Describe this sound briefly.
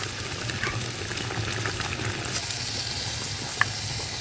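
Meat in a thick sauce bubbling and sizzling in a pot while being stirred with a metal skimmer, a steady frying noise.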